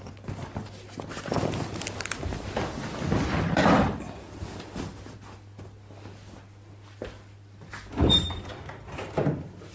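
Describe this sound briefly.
Zipper of a black fabric bag pulled in a series of short strokes as it is packed and closed.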